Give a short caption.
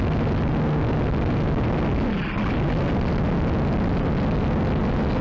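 Syma X5C quadcopter's four small coreless brushed motors and propellers buzzing loudly and steadily, heard close up through the drone's own onboard camera.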